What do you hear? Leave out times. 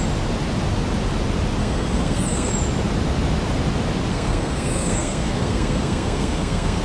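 Steady outdoor background hiss.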